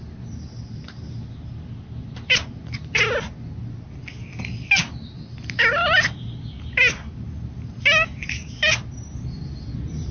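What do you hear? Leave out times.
Scottish Fold cat chattering.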